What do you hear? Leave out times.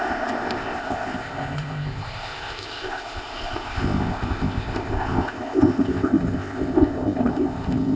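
Muffled underwater sound picked up by a submerged camera: water moving and gurgling.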